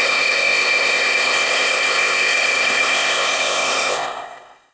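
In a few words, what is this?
leaf blower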